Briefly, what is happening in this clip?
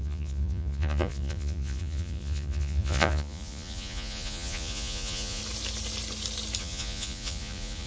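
Crackling and sizzling of the burning wood and charcoal fire in a barrel smoker.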